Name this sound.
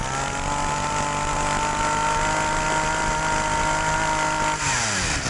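brush cutter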